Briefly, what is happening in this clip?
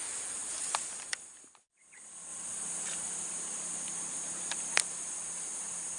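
Insects chirring steadily in a high pitch in swampy grassland, with a few scattered faint clicks.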